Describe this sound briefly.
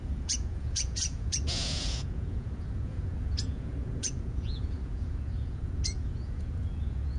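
Short harsh calls and sharp clicks from a small flock of dark songbirds feeding on the ground, scattered and irregular.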